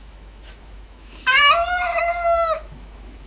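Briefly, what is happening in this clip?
Domestic cat giving drawn-out, steady-pitched warning yowls.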